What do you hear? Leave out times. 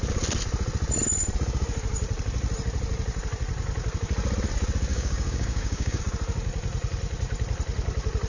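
Trials motorcycle engine running steadily at low revs while the bike picks its way slowly over rough ground, with short throttle blips. A few sharp clicks and knocks come through.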